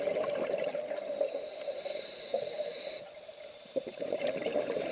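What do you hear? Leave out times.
Scuba regulator breathing heard through an underwater camera housing.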